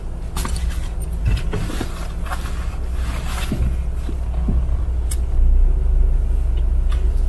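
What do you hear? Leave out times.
Car cabin noise while driving slowly in traffic: a steady low rumble of engine and tyres.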